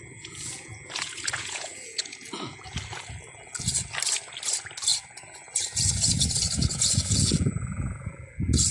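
Close rustling and rubbing: scattered crackles at first, then a dense, rapid scraping over the last three seconds, pausing briefly just before the end.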